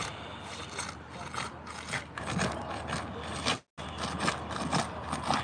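Utility knife cutting and scraping through asphalt roofing membrane in short, irregular repeated strokes. The sound drops out completely for an instant about three and a half seconds in.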